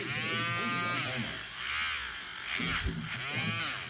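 Electric podiatry nail drill with a sanding band grinding down a thickened toenail. Its motor whine keeps sweeping up and down in pitch as the band bears on the nail and eases off.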